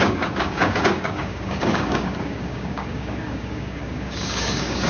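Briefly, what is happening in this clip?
Kobelco hydraulic excavator's diesel engine running steadily under load while the bucket works a large boulder, with repeated knocks and scrapes of rock and metal.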